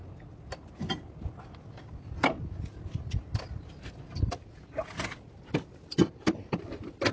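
Irregular metallic clinks and knocks of heavy truck clutch parts, the clutch disc and pressure plate, being handled and seated against the flywheel.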